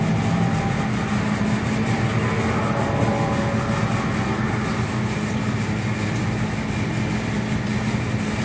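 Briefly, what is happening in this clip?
Steady low mechanical hum with a constant pitch, of the fan or air-conditioning kind.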